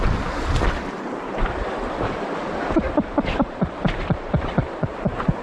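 River water running over a shallow gravel riffle, with wind on the microphone. About three seconds in, a person makes a quick string of short 'huh' sounds, about five a second, lasting a couple of seconds.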